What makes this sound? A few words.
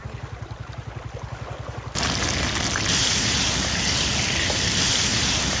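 frying pan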